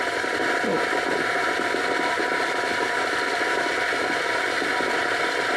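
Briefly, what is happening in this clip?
A small motor or fan hums steadily, with a few fixed whining tones that do not change.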